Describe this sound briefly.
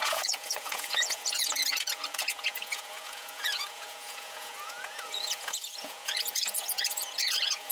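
TV packaging being unpacked: plastic wrap, foam and cardboard rustling and crinkling, with scattered squeaks and clicks.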